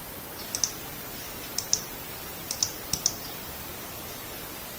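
Computer mouse buttons clicking: a handful of short double clicks, each a press and release, spread a second or so apart over faint room tone.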